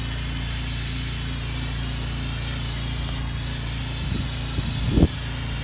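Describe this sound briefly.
Pressure washer running steadily: the hiss of the high-pressure water jet hitting brick over the constant hum of the machine.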